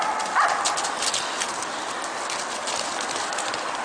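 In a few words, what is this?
dog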